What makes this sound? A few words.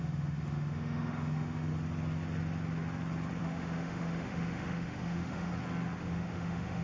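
helicopter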